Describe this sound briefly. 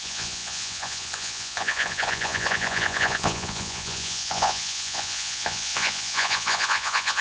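A fish and onion fry sizzling in a steel pan on a low flame, with a metal spatula stirring and scraping against the pan.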